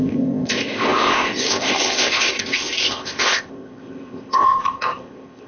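A crinkling, rustling noise for about three seconds, then two short clinks half a second apart: a metal pick knocking against a glass baking dish as small plastic parts are fished out of it.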